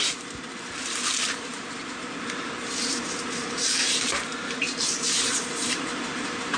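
Paper wrapping around a piece of doktorskaya sausage rustling and crackling as it is handled, in several short bursts, with a sharp click about four seconds in.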